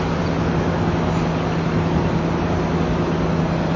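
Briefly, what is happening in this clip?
An engine running steadily, with an even hum and no change in pitch.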